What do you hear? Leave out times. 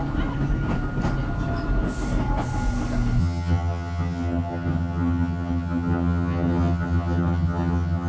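Hakone Tozan Railway Moha 1 electric car standing still with its onboard machinery running: a steady low rumble under a constant high tone, with faint scattered clicks.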